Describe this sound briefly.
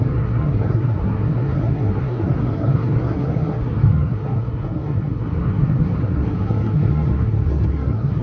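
Car driving steadily on the road.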